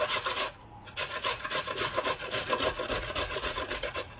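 A carrot being grated on a stainless-steel box grater: rapid, even strokes, with a brief pause about a second in.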